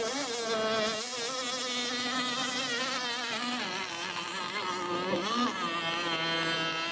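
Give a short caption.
Twin Zenoah G260 two-stroke engines of a radio-controlled F1 racing boat running flat out, their high-pitched whine wavering up and down as the boat speeds past and turns.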